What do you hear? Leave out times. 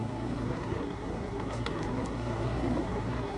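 Hero Xpulse 200's single-cylinder 200 cc engine running steadily as the motorcycle is ridden over a rocky dirt track, its pitch rising and falling a little, with a few sharp knocks.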